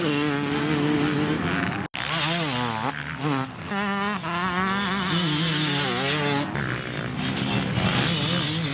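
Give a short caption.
2014 TM 250 two-stroke motocross bike engine revving hard and dropping back over and over as it is ridden around the track, its pitch rising and falling with each burst of throttle.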